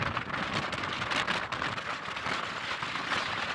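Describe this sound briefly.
Wind blowing across the phone's microphone: a steady, loud rushing hiss full of crackles.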